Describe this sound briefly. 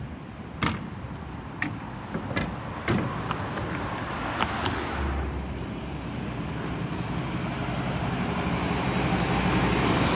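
Road traffic: cars driving past one after another, each pass swelling and fading, over a steady engine rumble.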